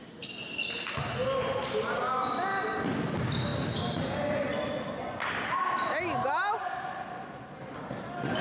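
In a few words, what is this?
basketball game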